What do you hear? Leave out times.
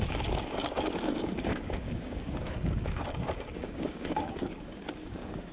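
Mountain bike rolling down a dirt trail: wind rushing over the helmet camera's microphone and tyres on dirt and gravel, with the bike clattering over bumps.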